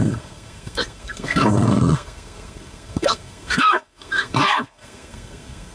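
A puppy hiccuping and growling at its own hiccups: a short low growl, a sharp hiccup about a second in, another growl near two seconds, then a hiccup and a few high yelping barks falling in pitch around four seconds.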